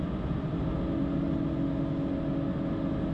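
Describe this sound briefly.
PistenBully 600 snow groomer's diesel engine running steadily under load, heard from inside the cab, with a constant hum over the engine noise.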